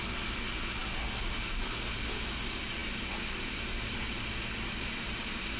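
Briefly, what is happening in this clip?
Instant Pot pressure cooker's steam release valve hissing steadily through a tea towel as the last of the pressure is vented.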